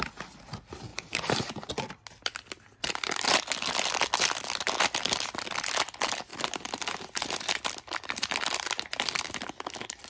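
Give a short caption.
Thin plastic blind-box wrapper being crinkled and pulled open by hand.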